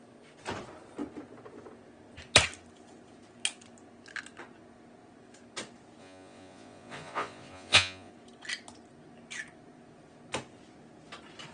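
Kitchen clatter: a dozen or so scattered clicks and knocks of utensils and containers being handled, at uneven spacing, with two louder knocks, one near the start and one about two-thirds of the way through.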